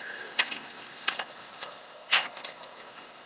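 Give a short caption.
Multi-tool pliers working a small spring clip off a metal awning-arm pivot pin: several short, sharp metallic clicks and scrapes.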